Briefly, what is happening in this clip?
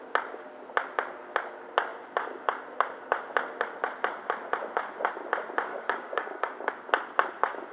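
Distant gunfire.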